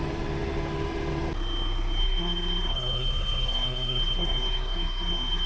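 John Deere 4052R tractor's diesel engine running steadily, heard inside the cab. About one and a half seconds in, a steady high warning tone starts and holds: the dashboard alarm, with the filter soon found completely packed full and the tractor refusing to regenerate, a sign of a clogged diesel particulate filter.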